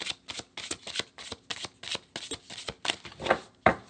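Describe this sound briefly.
A deck of tarot cards being shuffled by hand.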